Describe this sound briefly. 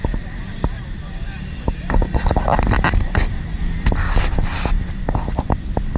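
A pack of small dirt bike engines revving unevenly.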